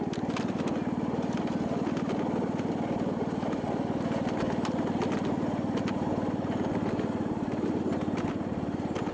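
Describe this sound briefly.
Steady running noise of a ride-on miniature train, an even drone like a small engine, with a few short clicks.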